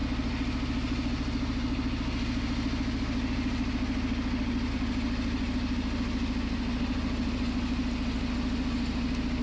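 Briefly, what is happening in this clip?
Caterpillar D11N bulldozer's V8 diesel engine running under load as the dozer pushes a bladeful of rock and dirt uphill: a steady heavy engine drone.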